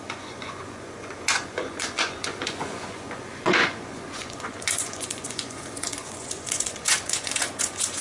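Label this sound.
plastic bag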